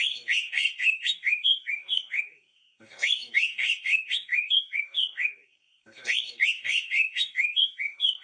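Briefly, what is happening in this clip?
Male green leafbird (cucak ijo) singing.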